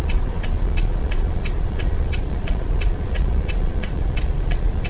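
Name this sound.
turn signal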